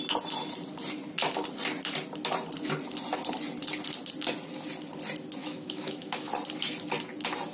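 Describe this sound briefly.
Hot sesame oil with asafoetida sizzling in an aluminium pan just after the gas is turned off, with a dense run of irregular small pops and crackles.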